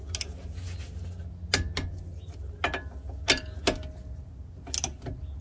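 Torque wrench ratcheting as the lower control arm bolts are tightened to 94 foot-pounds: scattered sharp clicks, some in quick pairs, over a faint low hum.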